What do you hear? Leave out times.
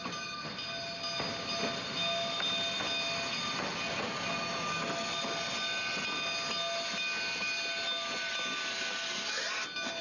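Narrow-gauge steam locomotives letting off steam while being readied for a run: a steady loud hiss.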